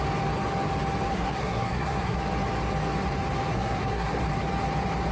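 Passenger ferry's engine running steadily, heard on board as a low rumble with a constant thin whine over it.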